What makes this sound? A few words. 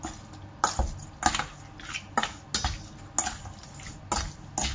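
spoon and bowl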